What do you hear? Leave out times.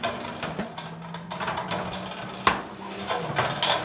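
Hand tin snips cutting Colorbond steel barge capping flashing, notching it around the ribs of Klip Lok roof sheets: a string of irregular sharp snips and clicks, with the thin sheet steel rattling and clanking as it is handled.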